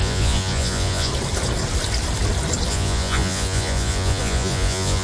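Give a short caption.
Rainwater pouring and trickling steadily down a metal cup-style rain chain, with a few faint drip ticks.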